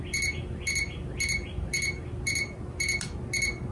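Ancel PB100 circuit probe's buzzer giving short, faint beeps, about two a second, as the tool runs its self-test. A single light click comes about three seconds in.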